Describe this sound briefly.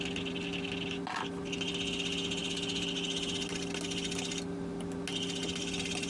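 Clinks, taps and clicks of a ceramic mug, a plastic hot-chocolate jar and lid, and a metal spoon being handled on a kitchen worktop while hot chocolate is made.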